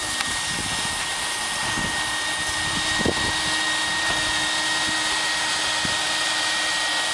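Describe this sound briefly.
Leister Varimat automatic hot-air roof welder running, its blower giving a steady rush of hot air with a constant high whine while it welds a PVC/TPO membrane seam.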